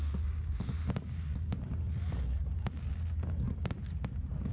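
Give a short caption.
Aerial fireworks display.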